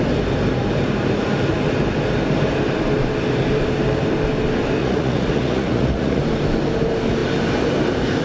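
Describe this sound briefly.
EN57 electric multiple unit pulling away.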